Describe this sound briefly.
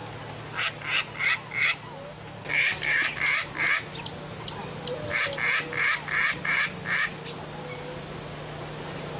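Bicolored wren calling.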